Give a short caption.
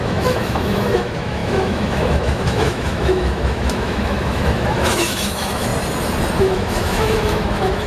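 BNSF diesel locomotive's air horn sounding the grade-crossing signal.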